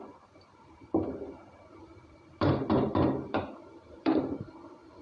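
A wooden spoon knocking against the rim of a cooking pot: one knock just after a second in, then five sharp knocks in quick succession.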